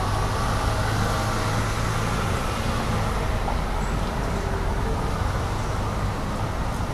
Suffex Green Ln NW, Atlanta, GA, USA - Recording at a Neighborhood Picnic Table
This recording features sounds from my street as heard from a neighborhood picnic table. The table itself is located in a woodsy area central to multiple sets of apartments. I've recorded here before, but I never quite realized how many different sounds occur in my own neighborhood. This recording was done with my new Tascam Dr-100mkiii and a dead cat wind muff.
Georgia, United States, 24 December 2019